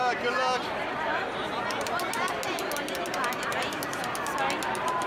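A spinning prize wheel clicking rapidly as its pegs flick past the pointer, for about three seconds from about halfway through, over crowd chatter and excited voices.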